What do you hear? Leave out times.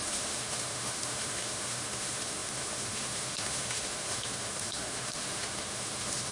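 Flour-battered sweet potato slices frying in hot oil in a pan: a steady sizzle with scattered small pops and crackles.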